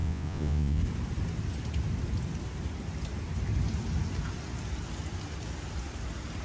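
Kalboishakhi (nor'wester) thunderstorm: heavy rain and storm wind, a steady deep rumble under a hiss of rain. The sound cuts out for an instant near the end.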